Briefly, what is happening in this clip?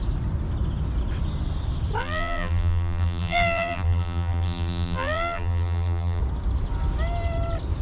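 Hungry stray cat meowing again and again.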